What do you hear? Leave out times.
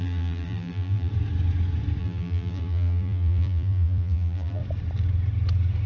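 Double-stack container freight train rolling along below, giving a steady low rumble with a diesel hum.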